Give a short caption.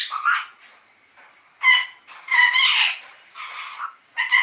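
Green parrot calling: a sharp falling squawk.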